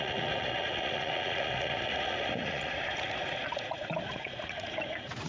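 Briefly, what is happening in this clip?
Water gurgling and sloshing over a steady hum of several fixed tones, with a few small clicks; the sound starts and stops abruptly.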